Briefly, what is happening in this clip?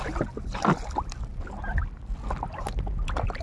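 Water sloshing and splashing around a small raft being moved through shallow water.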